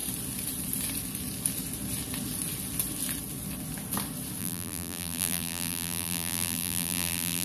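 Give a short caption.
Ground meat sizzling in a frying pan, stirred with a silicone spatula that scrapes and taps the pan now and then.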